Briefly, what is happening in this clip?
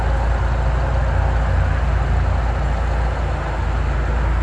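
Steady low rumble of a car's engine and tyres heard from inside the cabin while driving slowly.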